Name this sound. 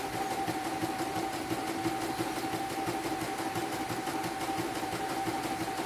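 embroidery machine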